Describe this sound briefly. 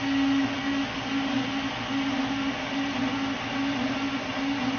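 Creality Ender 3 3D printer printing, its stepper motors humming with a wavering tone over the steady sound of its fans; the X and Y stepper motors are fitted with vibration dampers.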